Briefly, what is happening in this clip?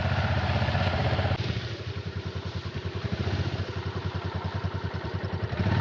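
A 250 cc single-cylinder motorcycle engine revving up and down as the bike is worked slowly through mud and over branches.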